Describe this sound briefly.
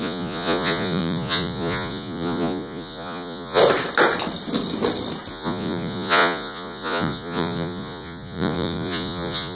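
Kittens at play on a hard floor: soft scuffling with scattered light taps and clicks of paws and toys.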